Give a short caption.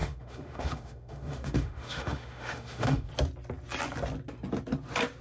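Handling noise at a desk.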